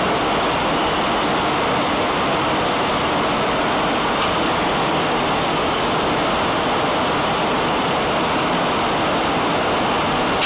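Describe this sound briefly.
Steady, loud industrial machinery noise at a DUCON condensate power pump installation: an even rush with no rhythm and no change in level.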